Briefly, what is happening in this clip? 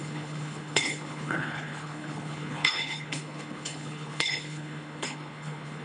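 Dishes and utensils clinking on a kitchen counter as they are handled and put down: several sharp clinks, some ringing briefly, over a steady low hum.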